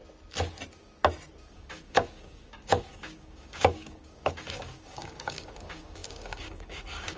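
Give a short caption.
Kitchen knife slicing green chillies on a wooden cutting board.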